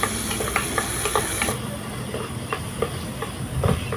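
Whole cherry tomatoes sizzling as they fry in hot oil in a clay pot. A spoon stirs them, giving irregular sharp clicks against the pot. The high sizzling hiss drops off about two seconds in.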